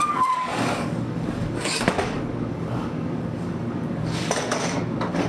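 Metal bar clamps and a glued-up wooden panel being lifted off a steel table: clanking and scraping, with a squeak at the start, a sharp knock about one and a half seconds in and a longer scrape near the end.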